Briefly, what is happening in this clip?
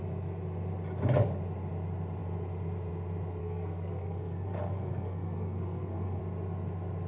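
Hitachi hydraulic excavator's diesel engine running steadily while its bucket works through brush and felled trees.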